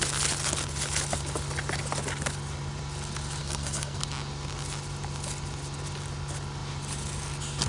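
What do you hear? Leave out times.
A truck's engine idles with a steady low hum inside the cab, while rustling, clicks and knocks come from window shades being fitted to the windows.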